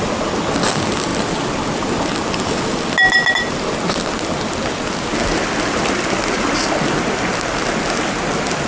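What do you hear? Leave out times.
Steady rushing of a river stream.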